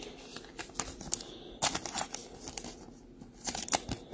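Clear plastic trading-card packaging crinkling and rustling between the fingers, with scattered light clicks.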